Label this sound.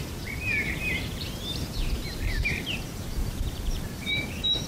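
bird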